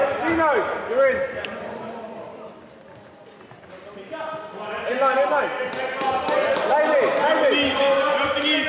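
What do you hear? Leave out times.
Basketball game play in a large sports hall: a ball bouncing on the wooden court with sharp impacts throughout, under players' and bench voices calling out.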